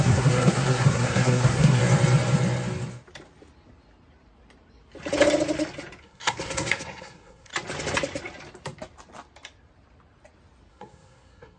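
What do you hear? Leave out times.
Tohatsu 8 hp outboard pull-started: two short attempts.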